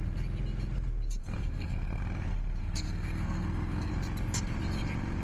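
Harley-Davidson Road Glide's V-twin engine running under the rider as the bike pulls through a turn and accelerates, with a brief break about a second in and the pitch climbing afterwards.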